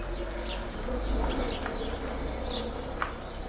Sound effects > Vehicles
Subject : A car honking in Gergueil Date YMD : 2025 04 27 17h03 Location : Gergueil France. Hardware : Zoom H5 stock XY capsule. Weather : Processing : Trimmed and Normalized in Audacity.